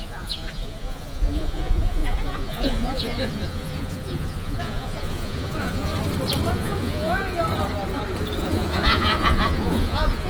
Daniao, Dawu Township, 大武鄉大鳥 - Tribal main road
Beside the road, Traffic sound, Tribal main road, Residents gather to prepare for a ride, birds sound
Binaural recordings, Sony PCM D100+ Soundman OKM II